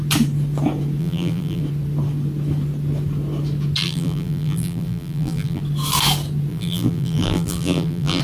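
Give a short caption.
Raw green apple slices being bitten and chewed.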